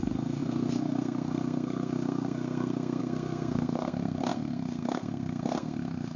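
Yamaha Jupiter's four-stroke single running through a gutted ('bobok') muffler, which is made for a deep, bassy exhaust note. It holds a steady note, then from about three seconds in gives a run of sharp exhaust cracks about every two-thirds of a second.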